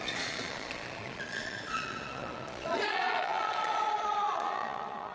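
Loud shouting voices for about two seconds, starting about two and a half seconds in, as a badminton rally ends, echoing in a sports hall; fainter voices and a few light clicks before it.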